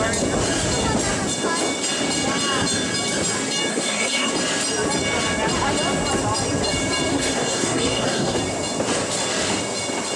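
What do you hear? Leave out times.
Steam train's passenger cars rolling along the track with a steady rumble and clickety-clack of wheels on rail joints.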